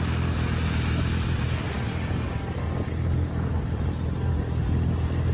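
Vehicle engine and road noise making a steady low drone while driving on a snowy road.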